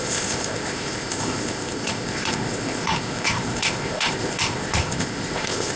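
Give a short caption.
Wood campfire crackling and popping.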